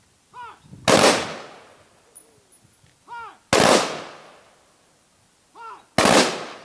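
Three-volley rifle salute by a JROTC rifle team: three sharp volleys fired in unison about two and a half seconds apart, each ringing out and fading over about half a second.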